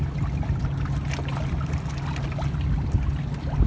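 A small catamaran moving through calm water, its hulls splashing and lapping irregularly over a steady low rumble.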